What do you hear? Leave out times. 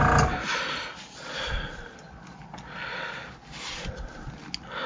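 Airbrush spraying black paint onto a lure in short hissing bursts.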